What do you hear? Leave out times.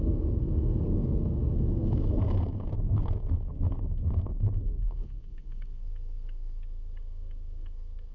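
The Mazda6 Sport's 2.5-litre four-cylinder engine is heard from inside the cabin under hard acceleration, its note rising over heavy road rumble.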